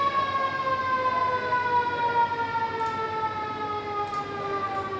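A siren winding down: one long tone with overtones, sliding slowly and steadily lower in pitch.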